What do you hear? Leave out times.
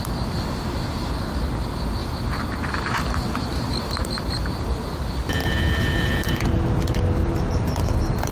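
Crickets chirping in a steady, fast-pulsing high trill, faint and constant, with a few scattered faint clicks.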